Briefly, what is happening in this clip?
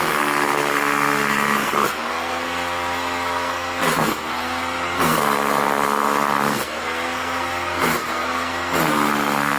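Corded electric rotary hammer in chisel-only mode (hammering without rotation), its chisel bit breaking up a chunk of concrete. It runs in bursts.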